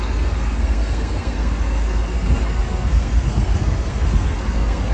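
Steady low rumble of road traffic, with cars idling while the crossing is closed.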